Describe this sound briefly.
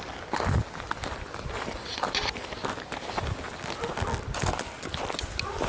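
Footsteps crunching irregularly through dry grass and brush as people walk over rough ground.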